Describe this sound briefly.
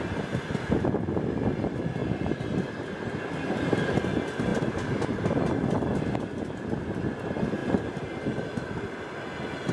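ChS8 electric locomotive and its passenger coaches rolling past at speed, wheels clattering over the rails.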